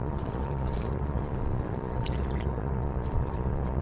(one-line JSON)
{"title": "Lincoln Park Beach, Seattle, WA, USA - Ferry departure", "date": "2020-05-01 12:30:00", "description": "Lincoln Park Beach, ferry departure, helicopter flying overhead, leaving behind sound of waves lapping from ferry COVID-19", "latitude": "47.53", "longitude": "-122.40", "altitude": "10", "timezone": "America/Los_Angeles"}